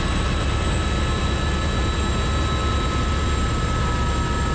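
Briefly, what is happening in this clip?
Helicopter in flight, heard inside the cabin: a loud, steady drone of rotor and engine with constant high-pitched whining tones over it.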